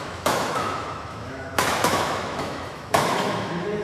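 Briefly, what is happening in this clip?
Badminton rackets striking the shuttlecock in a fast doubles rally.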